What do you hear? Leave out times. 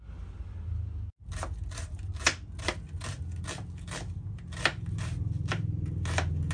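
A kitchen knife chopping green onion on a plastic cutting board.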